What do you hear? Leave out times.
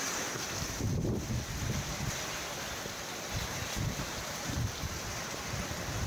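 Torrential monsoon rain pouring down in strong wind: a dense, steady rush of rain, with gusts buffeting the microphone.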